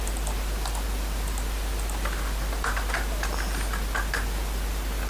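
Computer keyboard typing: scattered, irregular keystrokes, with a few sharper key clicks in the second half.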